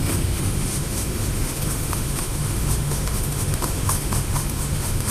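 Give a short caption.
Pet rabbit gnawing and chewing a raw carrot.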